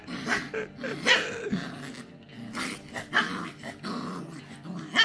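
A puppy growling in play as it mouths and bites at a hand, in a string of short growls.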